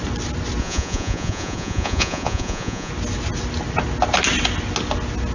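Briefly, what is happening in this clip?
Mostly near silence, with faint scattered clicks of a screwdriver working a screw on an SU carburetor's linkage.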